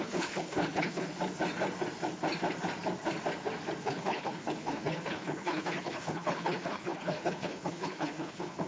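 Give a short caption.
Industrial steam locomotive working a train of coal wagons, its exhaust beating fast and evenly with a hiss of steam.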